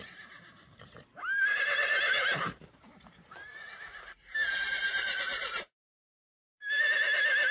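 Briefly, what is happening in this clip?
Horses whinnying.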